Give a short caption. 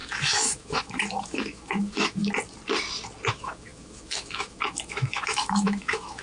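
Close-miked eating: wet chewing with crisp crunching bites of french fries and a toasted chicken sandwich.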